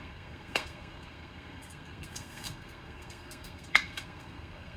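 Trading cards and a foil card-pack wrapper handled by hand: a few sharp clicks with faint ticks between, the loudest click about four seconds in.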